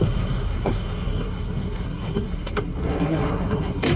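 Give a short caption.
A vehicle engine idling with a steady low hum, with a few short knocks and thumps over it.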